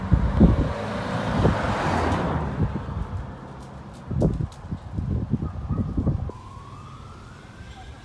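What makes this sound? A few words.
siren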